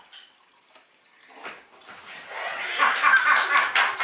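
A bulldog and a rabbit scuffling on a rug and hardwood floor: a dense, scratchy clatter of claws and paws that starts about two and a half seconds in and gets loud.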